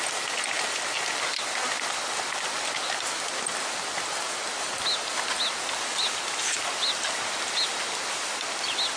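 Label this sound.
horse hooves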